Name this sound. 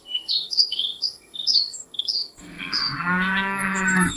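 cow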